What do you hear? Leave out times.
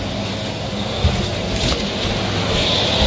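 Low rumble and a few soft bumps from a phone's microphone being handled as the phone is moved around, over steady room hum.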